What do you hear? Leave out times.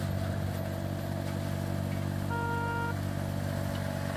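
Green Climber LV600 remote-controlled tracked slope mower, its Kohler engine running steadily under load while the front mulching head chews into dense vines and brush.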